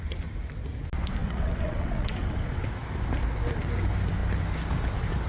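Outdoor ambience on a phone microphone: a steady low rumble of wind buffeting the mic, with faint voices and footsteps of people walking on paving. The level jumps up abruptly about a second in.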